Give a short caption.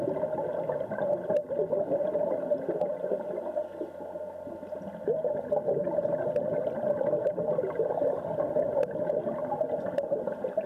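Underwater sound of a swimming pool heard through a submerged camera.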